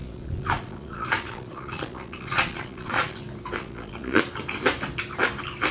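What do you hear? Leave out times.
Close-miked biting and chewing of grilled asparagus: a run of short, irregular crunches and wet mouth clicks.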